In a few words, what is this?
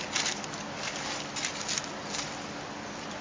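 plastic wrapper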